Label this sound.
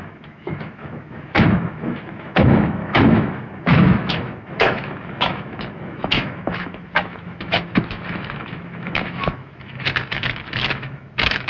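car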